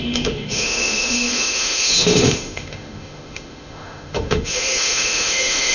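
Wowstick electric precision screwdriver driving small phone screws: a steady motor whine about half a second in that lasts nearly two seconds and ends in a short, louder rattle, then a second steady run starting about four and a half seconds in.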